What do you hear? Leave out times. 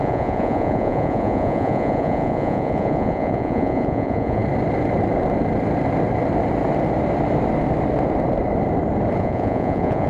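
1986 Suzuki DR 600's single-cylinder four-stroke engine running at a steady, even level as the motorcycle rides along.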